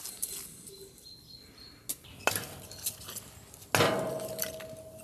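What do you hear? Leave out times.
A piece of firewood knocks against the steel fire barrel and griddle plate as it is fed into the fire opening.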